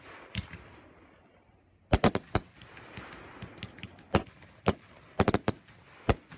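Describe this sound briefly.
Aerial fireworks shells bursting overhead in quick volleys of sharp bangs, with crackling stars in between.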